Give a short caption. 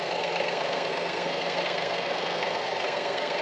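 Compact diesel tractor's engine running steadily as the tractor drives slowly with its front loader raised.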